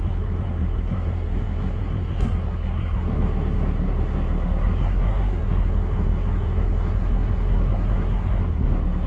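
Truck engine running steadily under load while it tows a felled tree on a rope, heard from inside the cab. The engine note rises slightly about two and a half seconds in, and there is a single click a little before that.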